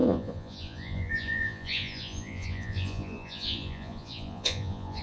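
Small birds chirping over and over in the background, with a single sharp click about four and a half seconds in.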